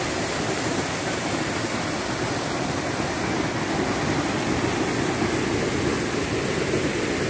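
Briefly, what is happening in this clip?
Waterfall and rocky stream rushing: a steady, even roar of falling and running water with no change in level.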